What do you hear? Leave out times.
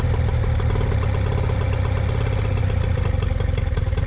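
Older Nissan 18 hp two-stroke outboard, a two-cylinder motor built by Tohatsu, running steadily at idle. Its idle pilot screw is being set to cure an inconsistent idle speed.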